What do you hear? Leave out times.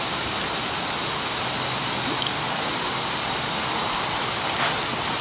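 Cicadas droning, a steady, even high-pitched buzz.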